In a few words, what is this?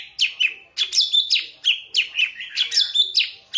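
leafbird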